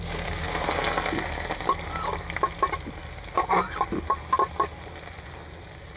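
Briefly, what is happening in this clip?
Food sizzling in a frying pan over a gas burner while a spatula stirs it, scraping and knocking against the pan in runs of quick strikes.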